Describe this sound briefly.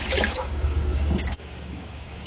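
Kitchen tap water running into a stainless steel sink and over a glass dish, splashing as chayote is rubbed and rinsed under the stream. After the water stops, four short sharp clicks follow, like a knife cutting against a wooden chopping board.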